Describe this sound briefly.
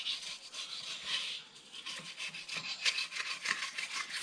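Fillet knife scraping and slicing through a bluegill fillet on a wooden cutting board: a run of quick scratchy strokes.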